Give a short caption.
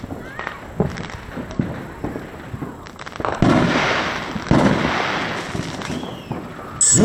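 Neighbourhood fireworks going off: scattered distant pops and crackles.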